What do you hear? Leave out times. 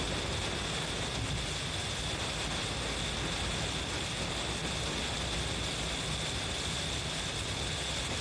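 Steady road noise inside a car driving fast in heavy rain: tyres hissing on the flooded road surface and rain beating on the windshield and roof over a low cabin rumble.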